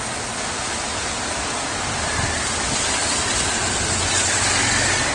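Steady outdoor rush of wind and distant road traffic, with a low engine hum underneath, swelling slightly in the middle as a storm approaches.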